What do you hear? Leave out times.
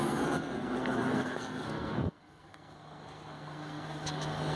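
Road traffic on a city street: a steady hum of engines over a wash of traffic noise.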